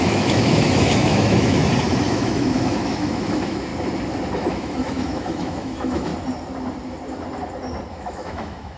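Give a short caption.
London Underground train passing along the platform.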